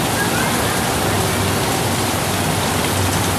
Lake Shore East Park East Water Garden From Bottom of Main Stair Case
Recorded on Zoom H4N. This is recorded at the bottom of the main staircase in Lake Shore East Park. To the right of the grand staircase are the Eastern Water Gardens and the playground. This entrance is described as the main entrance for the residents of this community. Please notice how it contrasts with the Western Water Gardens.
8 June 2017, 14:00